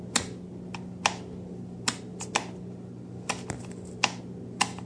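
A custom moped's 300-watt audio amplifier buzzing through its speakers: a steady low hum. About ten sharp clicks come at irregular spacing over it.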